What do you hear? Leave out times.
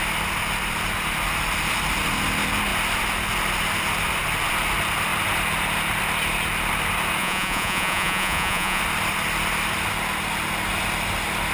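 Dirt bike engine running steadily at road cruising speed, mixed with heavy wind rushing over a helmet-mounted microphone.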